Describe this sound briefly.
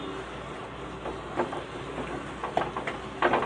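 Wooden spatula stirring and scraping cooked spinach in an unglazed clay pot, knocking against the pot.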